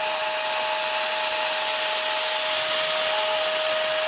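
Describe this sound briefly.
NymoLabs 710 W trim-router spindle on a CNC router, running at a steady high whine while a V-bit engraves lettering into a wood board.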